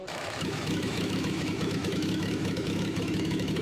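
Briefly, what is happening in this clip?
A petrol engine converted to run on diesel fuel.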